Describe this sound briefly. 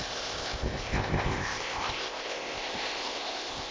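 Sea waves washing and breaking over the rocks at the water's edge, with wind buffeting the microphone.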